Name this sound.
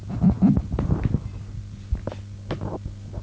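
handling noise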